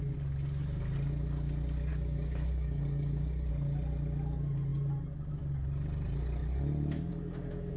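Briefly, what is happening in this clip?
Vehicle engine running steadily at low speed over a rocky, holed track, heard close to the rear bumper with heavy low rumble.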